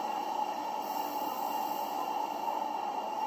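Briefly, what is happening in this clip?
A steady, even hiss that does not change, with no distinct knocks, clicks or voices.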